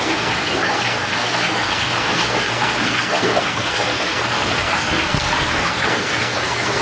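Pumped saltwater pouring in several streams from a pipe into a partly filled aquarium, splashing steadily into the shallow water, with a steady low hum underneath.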